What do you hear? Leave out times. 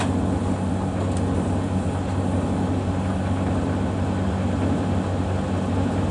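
Samsung WW90K5410UW washing machine and Hoover VTV581NC tumble dryer running side by side. The dryer's drum is tumbling a load of clothes, and together the machines give a loud, steady motor hum with a few faint clicks now and then.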